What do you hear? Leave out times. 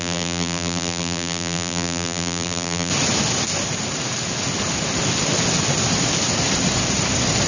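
Heavy thunderstorm rain mixed with small hail pelting wet concrete pavement and puddles: a dense, steady hiss with no pauses.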